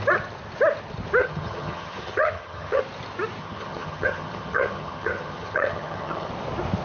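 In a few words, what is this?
dog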